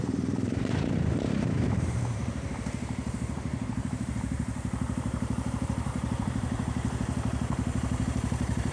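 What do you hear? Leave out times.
Yamaha MT-03's 660 cc single-cylinder engine idling through an aftermarket Takkoni slip-on silencer with a steady, loud thump.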